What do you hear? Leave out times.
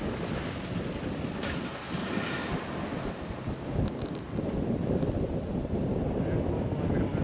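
Wind rushing over the microphone and road noise through the open window of a moving pickup truck.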